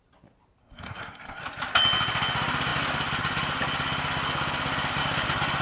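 Woodland Mills HM122 sawmill's small gas engine starting up about a second in, then coming up to a loud, steady run with a fast even beat about two seconds in.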